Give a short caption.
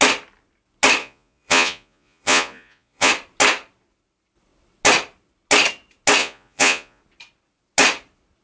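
Airsoft gun firing a string of about two dozen sharp shots, irregularly spaced.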